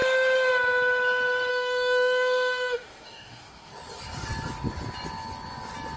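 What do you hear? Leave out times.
Steam locomotive whistle on a small H.K. Porter engine, blowing a series of long blasts. Three come close together.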